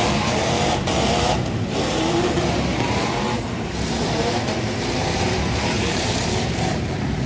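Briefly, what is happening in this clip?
Several demolition-derby farm trucks' engines revving hard and unevenly at once, pitch rising and falling, as the trucks push and spin their tires in mud.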